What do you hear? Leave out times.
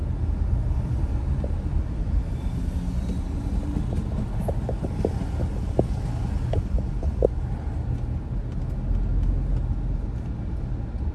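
A car driving.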